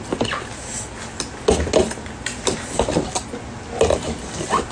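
Spoon clinking and knocking against a bowl while eating meatball soup: a handful of short, irregular knocks, loudest about two seconds in.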